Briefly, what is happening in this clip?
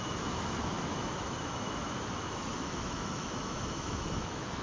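Steady wind buffeting the microphone over the wash of breaking surf, with a faint, steady high whine running through it.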